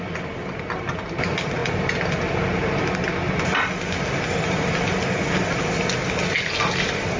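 An egg frying in oil in a nonstick frying pan over a gas burner: a steady sizzle with small crackles. Two sharp knocks against the pan, about 3.5 and 6.5 seconds in, are the loudest sounds.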